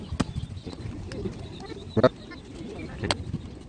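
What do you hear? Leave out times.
Doves cooing steadily in the background, with a few sharp knocks and taps from a rubber tyre strip being handled against a wooden wheel disc.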